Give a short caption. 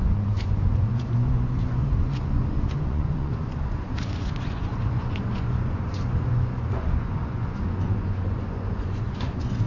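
A steady low engine hum from the truck.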